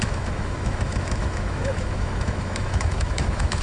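Computer keyboard being typed on: irregular keystroke clicks, sometimes several in quick succession, over a low steady background hum.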